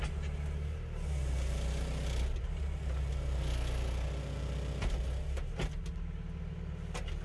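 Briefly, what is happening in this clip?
Cat 287C track skid steer's diesel engine running steadily, heard from inside the cab, with scattered clunks and knocks as the hydraulic lift arms are raised and lowered.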